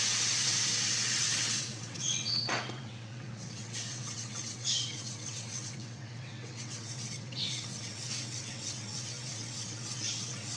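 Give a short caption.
Wire whisk stirring and scraping in a stainless steel pan, clinking against the metal now and then, as a butter-and-flour roux is whisked with milk into béchamel sauce.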